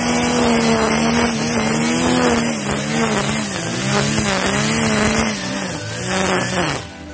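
Kawasaki 45 cc two-stroke brush cutter with a nylon-line head running at high throttle as the line cuts thick grass. It runs steady at first, then its pitch wavers up and down as the line meets the grass. Near the end the throttle eases off briefly and then picks up again.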